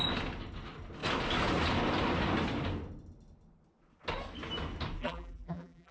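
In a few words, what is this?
garage door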